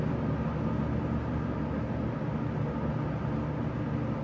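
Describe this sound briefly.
Vintage 20-inch Kmart K223 box fan running steadily: an even rush of moving air over a low motor hum.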